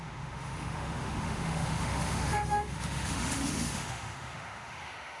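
GBRF-liveried Class 50 diesel locomotive, with its English Electric V16 engine, passing at speed: a deep engine rumble builds to a peak over the first four seconds, with a brief horn note partway through. The rumble then drops away to a quieter, steady wheel noise as the coaches go by.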